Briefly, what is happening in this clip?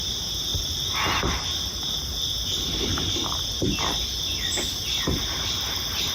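Steady chorus of insects singing in the forest, a continuous high-pitched trill at two pitches.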